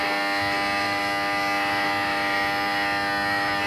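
A faint, steady electrical hum with a buzzing edge, unchanging throughout.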